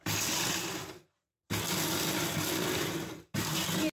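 Small electric press-top chopper grinding dry whole spices (cumin, carom seed, coriander seed, black pepper, fennel) coarsely, run in three pulses: one of about a second, a pause, one of nearly two seconds, then a short burst near the end.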